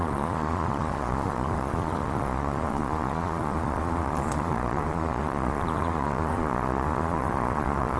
Contención Island Day 41 inner southwest - Walking to the sounds of Contención Island Day 41 Sunday February 14th
The Drive Westfield Drive Fernville Road Park Villas
Road noise
drifted in on the wind
Little moves
in the cold-gripped cul-de-sac
14 February 2021, 10:31